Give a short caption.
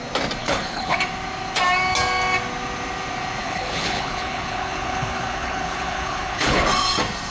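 Puffed rice cake machine running its automatic cycle.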